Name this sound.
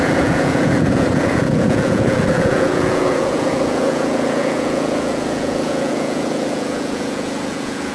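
motorcycle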